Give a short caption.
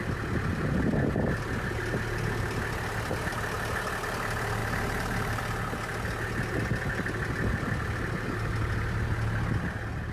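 Toyota Coaster's 1HZ 4.2-litre straight-six diesel idling steadily.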